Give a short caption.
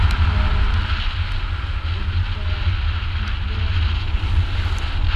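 Wind rushing over a GoPro HERO4's microphone during paragliding flight.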